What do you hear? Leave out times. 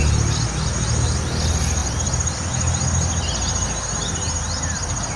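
Insects droning in a steady chorus, a thin high note that holds without a break, with a low rumble underneath.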